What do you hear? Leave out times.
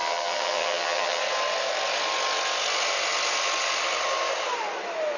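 Stihl BR550 backpack leaf blower's petrol engine revving up to full throttle and running high and steady.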